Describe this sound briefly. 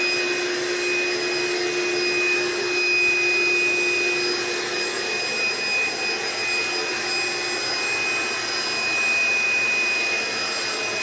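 A motor running steadily and loudly.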